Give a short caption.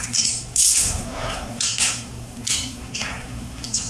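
Cooked blue swimming crabs being cracked and pulled apart by hand and eaten: irregular sharp cracks and crunches of shell, with chewing of the crab meat, scattered throughout.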